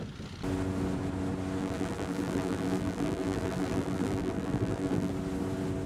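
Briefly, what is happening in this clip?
Cessna 172 floatplane engine running as the plane taxis on its floats, with water spray and wind noise on the microphone.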